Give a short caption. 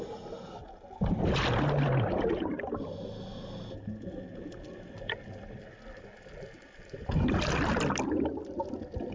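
Scuba regulator bubbles heard underwater.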